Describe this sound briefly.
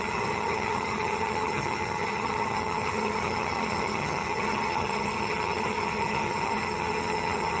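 Electric stick blender running steadily in a glass jar, whipping egg and oil into a creamy yellow mixture.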